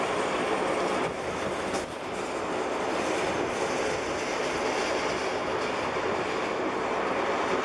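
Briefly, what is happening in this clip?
Turboprop engines of taxiing Bombardier Q400 airliners (Pratt & Whitney PW150A) running with propellers turning, a loud steady droning rumble. The sound changes suddenly a few times.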